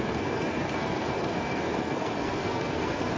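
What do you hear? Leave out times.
A small diesel shunting locomotive running as it creeps forward, under a steady, loud hiss of escaping steam from a standing steam locomotive.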